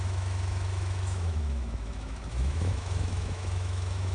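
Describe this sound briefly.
Container side lifter's engine running steadily.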